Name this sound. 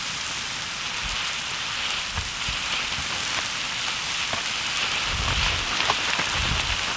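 burning vegetation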